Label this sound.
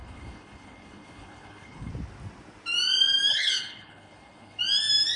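monkey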